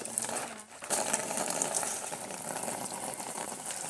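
Steady rushing, bubbling water in a tarpaulin catfish pond, with a short lull about a second in.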